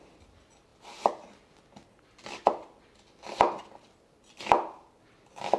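Chef's knife cutting a whole onion into wedges on a wooden cutting board: five separate cuts about a second apart, each ending in a knock of the blade on the board.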